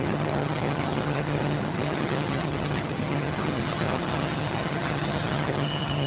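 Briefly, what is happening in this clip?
Multi-level auto-rack freight cars rolling past: a steady, loud rumble and clatter of steel wheels on rail.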